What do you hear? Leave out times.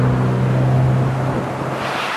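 Cars driven hard on a race circuit.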